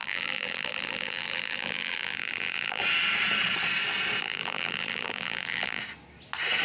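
Toy remote-control dump truck's small electric motor and plastic gearbox whirring as it drives. It starts with a click, stops about five and a half seconds in, and after another click runs again briefly.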